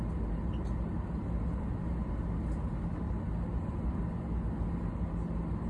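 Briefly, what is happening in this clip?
Airliner cabin noise while taxiing: the jet engines run at low thrust under a steady low rumble.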